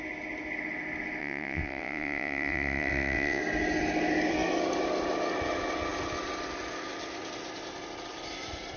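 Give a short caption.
1:14 scale radio-controlled semi-trucks driving past, giving a steady engine-like drone.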